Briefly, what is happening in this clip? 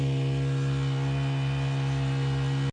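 Honda GX50 50cc four-stroke air-cooled outboard running steadily at cruising speed as it pushes the kayak, with water rushing along the hull.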